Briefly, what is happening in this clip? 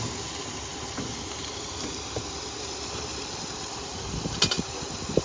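Chopped green onions sizzling in oil in a wok on an induction cooktop: a steady frying hiss.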